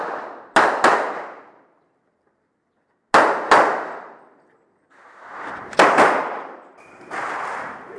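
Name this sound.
pistol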